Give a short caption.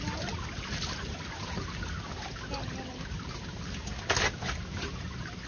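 Water trickling and splashing.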